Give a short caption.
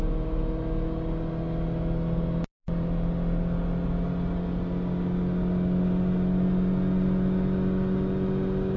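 Mini Cooper R56's 1.6-litre naturally aspirated petrol four-cylinder pulling at full throttle on a chassis dyno, its pitch rising slowly and steadily as the revs climb through a stock-tune baseline power run.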